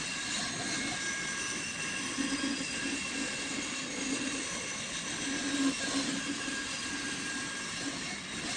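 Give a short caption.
Bandsaw running and cutting the outline of a Cuban mahogany bass neck blank: a steady machine sound with a lower note that swells and fades several times as the wood is fed through the blade.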